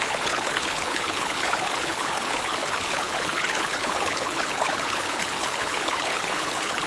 SBG, Gorg Negre - Torrent del Infern
Descenso del torrente en su llegada al Gorg Negre.
Sobremunt, Spain, 20 July